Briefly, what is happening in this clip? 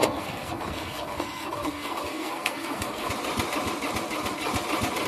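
Pasquali 991 tractor engine cold-started.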